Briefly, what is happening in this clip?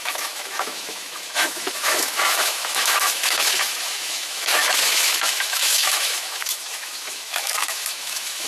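Vine being pulled and wrapped around wooden poles to lash them together, a rustling, scraping sound with many irregular small clicks.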